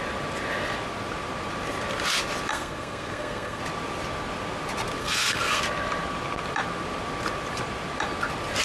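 Felt-tip pen drawn along a ruler on card in three short scratchy strokes about three seconds apart, with a few light clicks of pen and ruler on the tabletop between them.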